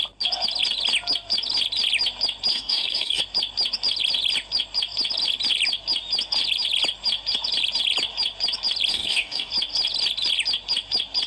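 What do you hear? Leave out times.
Ciblek alang-alang, a prinia, singing vigorously in a fast, unbroken stream of high, rapidly repeated chirps.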